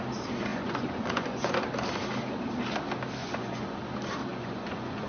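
Soft rustling, scraping and light ticks of a thin cable being pushed and tucked behind brackets and plastic trim by hand, over a steady low hum.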